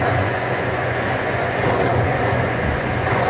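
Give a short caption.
CNC rack cutting machine milling teeth into steel rack bars, with a steady mechanical running noise and a few faint steady tones.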